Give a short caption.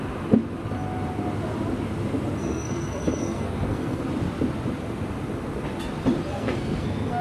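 An LHB passenger train running on a curve, heard from the coach door: a steady rumble of wheels on rail with irregular knocks as the wheels cross rail joints and points.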